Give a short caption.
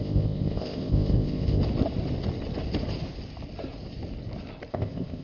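Mountain bike descending a rough trail: tyres rolling over dry leaves and rock, the bike rattling and knocking over bumps, with wind buffeting the microphone.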